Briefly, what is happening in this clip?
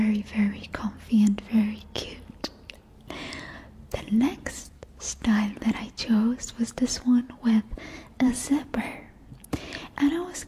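A woman speaking softly and close to the microphone, in an ASMR-style near-whisper, with short pauses between phrases.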